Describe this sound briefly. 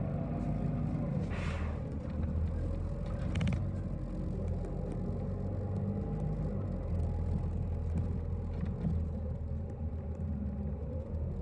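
City bus running, heard from inside the cabin: a steady low engine and road rumble.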